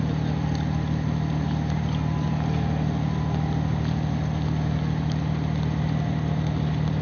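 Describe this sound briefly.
Steady drone of marine diesel machinery: a low, even hum with one strong pitch that does not change.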